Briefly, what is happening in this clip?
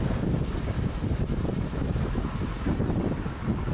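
Freight cars rolling past on the rails with a steady rumble, under repeated gusts of wind buffeting the microphone.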